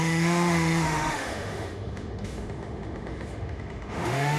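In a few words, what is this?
chainsaw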